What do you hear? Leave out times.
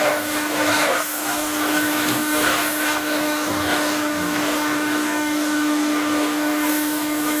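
Wet/dry shop vacuum running with a steady motor whine while its hose nozzle sucks up sand from a stage floor.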